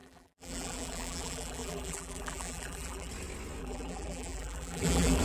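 A plastic toy cracks under a car tyre at the start. After a short break a car engine runs steadily at idle, growing clearly louder about four and a half seconds in.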